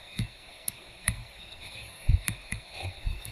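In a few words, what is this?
stylus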